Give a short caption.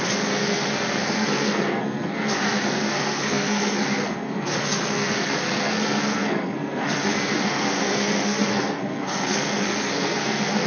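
Automatic spray-painting machine for doors.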